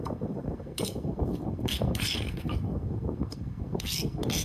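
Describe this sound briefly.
Stone pestle pounding shallots, garlic and ginger in a granite mortar.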